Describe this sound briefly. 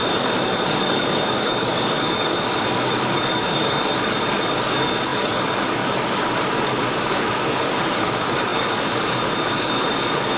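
Steady jet-cockpit noise in flight aboard a Mirage III: the rush of airflow and the Atar 9C turbojet running at cruise, even and unbroken, with a thin high whine over it.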